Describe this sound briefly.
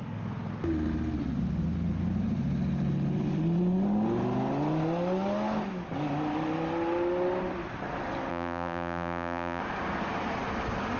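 Performance car engines accelerating away, their pitch climbing and dropping back several times as they rev up through the gears.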